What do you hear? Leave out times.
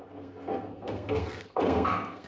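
A spatula stirring black chickpea curry in a nonstick pan, giving irregular scraping and knocking sounds.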